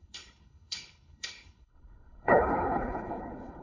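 Steel fire striker scraping against a small chert flake: three quick short scrapes, then a hard strike about halfway through that makes the steel ring with a metallic tone fading over a second or so.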